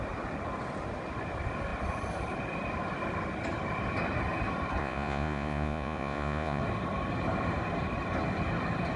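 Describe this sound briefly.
Steel wheels running on rails: a heavy, steady rumble with a high, sustained squeal, as a rail vehicle moves.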